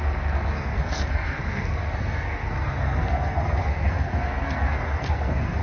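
Steady low wind rumble on the microphone outdoors, with a few faint, sharp high clicks.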